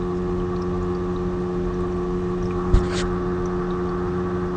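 Steady hum of a small 9-volt submersible water pump circulating coolant through a homemade laptop water-cooling loop, running noisier than normal because it was damaged earlier by being run against a blocked flow. A single short click about three seconds in.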